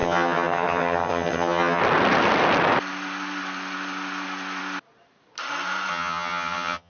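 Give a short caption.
Small DC motor of a homemade sunflower-seed sheller running with a steady hum, with light ticks and rattles as seeds are hulled and shells are thrown out.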